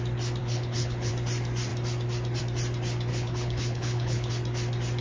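Makeup setting spray misted from a fine-mist pump bottle: a rapid run of short hisses, about five pumps a second. A steady low fan hum runs underneath.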